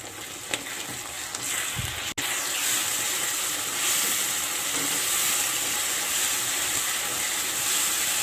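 Ginger-garlic paste frying in hot oil with chopped onions, green chillies and curry leaves, sizzling steadily as it is stirred around the pan. After a brief break about two seconds in, the sizzle is louder.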